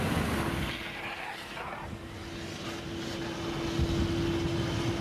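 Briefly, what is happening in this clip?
Vehicles driving through deep floodwater on a road, water sloshing and spraying around the wheels over engine noise.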